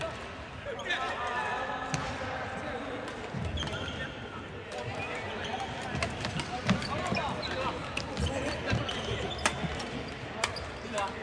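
A badminton rally: sharp clicks of rackets striking the shuttlecock and footfalls thudding on the wooden court floor, in a large echoing sports hall. Players' voices call out about a second in and again at the end.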